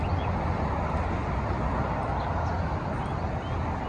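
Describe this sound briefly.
Steady road traffic noise from the highway under the overpass, with many short bird chirps over it and footsteps on the bridge deck.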